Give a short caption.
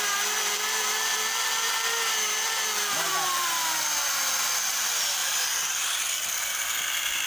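An electric hand planer and an angle grinder running together on one 450 VA household supply through a capacitor add-on, without the meter tripping.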